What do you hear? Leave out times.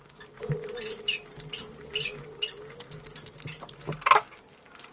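Close-miked chewing of gravy-dipped kulcha: soft, wet mouth clicks and smacks scattered throughout.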